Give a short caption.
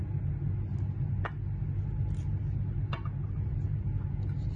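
A steady low rumble.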